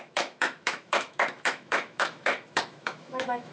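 Hand clapping in an even rhythm, about four claps a second, stopping a little after two and a half seconds in.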